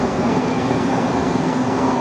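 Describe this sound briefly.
Rubber-tyred Montreal metro trains at a station platform: a steady, loud rumble and whir as an MR-73 train pulls out.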